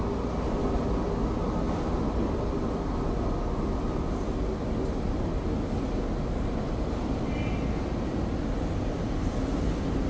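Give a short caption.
NYC subway 1 train (R62A cars) standing at the platform, its motors and ventilation running with a steady hum.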